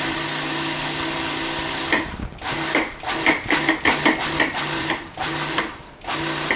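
Food processor pulsing biscuit crumbs and melted butter: the motor hums for a couple of seconds, then starts and stops in quick short pulses, then runs in a few longer pulses with brief stops between.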